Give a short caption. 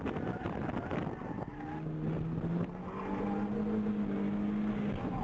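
Mini Cooper S four-cylinder engine heard from inside the cabin under hard driving, repeatedly revving up and dropping back.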